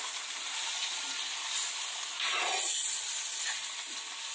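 Pork rib pieces sizzling as they fry in oil in a hot clay cazuela, while a metal utensil turns them. The sizzle swells louder for about half a second near the middle.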